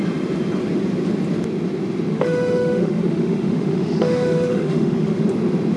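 Steady low rumble and hiss inside a Boeing 737-800 passenger cabin with the airliner on the ground. Two short, even tones sound about two seconds apart, partway through.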